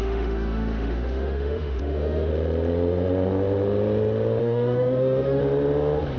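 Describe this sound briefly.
Inline-four superbike engine accelerating.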